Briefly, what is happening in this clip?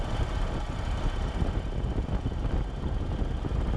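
Ural sidecar motorcycle's boxer-twin engine running as the rig rides along the road, under a steady, heavy wind rumble on the microphone.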